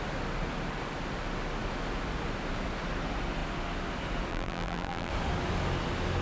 Aotea Center Underground Carpark
Under Ground car park